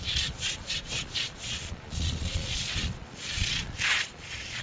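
Steel concrete-finishing tools, an edger and then a hand trowel, scraping over fresh wet concrete. It comes as a quick run of short rubbing strokes in the first couple of seconds, then a few longer, slower strokes.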